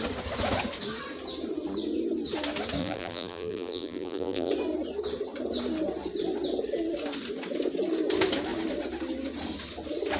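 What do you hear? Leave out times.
Many domestic pigeons cooing continuously, their low calls overlapping.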